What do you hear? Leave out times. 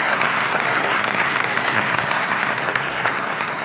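A large audience applauding.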